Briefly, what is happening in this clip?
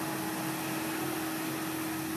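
Steady mechanical hum on one pitch over an even background hiss.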